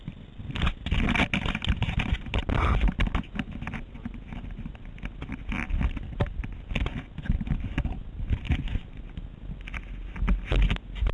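Handling noise from a small onboard camera being repositioned on the dashboard: irregular scraping, rubbing and knocks on its microphone, loudest about one to three seconds in and again near the end.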